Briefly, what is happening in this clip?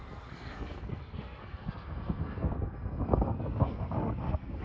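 Kingtech K-102G4 jet turbine of an RC model jet whining in flight as it passes overhead.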